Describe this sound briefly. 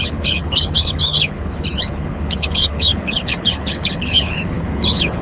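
A caged tuffahi (common bulbul) sings a fast run of high chirps and warbled notes in quick succession.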